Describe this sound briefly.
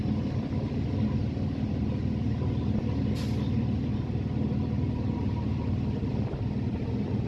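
Train running at speed, heard from inside a coach.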